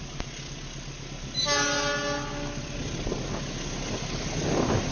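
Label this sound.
train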